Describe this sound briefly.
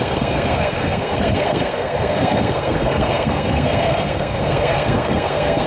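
Moving motorcycle's ride noise: wind buffeting the microphone over a steady drone of engine and tyres on the road.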